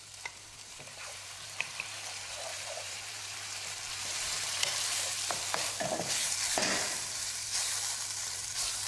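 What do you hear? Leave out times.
Beef, ginger, onion and wood ear mushroom stir fry sizzling in a little sauce in a non-stick pan, stirred with a wooden spatula that scrapes and taps the pan.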